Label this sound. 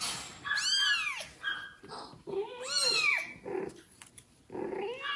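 kitten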